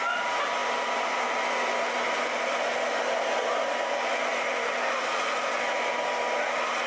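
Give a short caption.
Handheld hair dryer blowing steadily, a rush of air with a steady whining tone.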